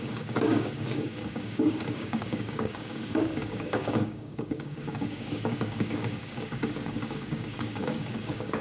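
Toy front-loading washing machine's plastic drum turning with water and wet laundry sloshing inside, with irregular knocks and clicks, the loudest about half a second in.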